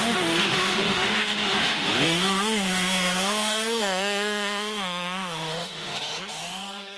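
Two-stroke motocross bike engine revving hard, its pitch rising and falling again and again as the throttle is worked, fading out near the end.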